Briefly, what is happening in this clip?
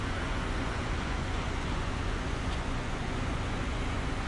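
Steady low drone of a ferry's engines and machinery heard on its open deck, under an even rushing noise.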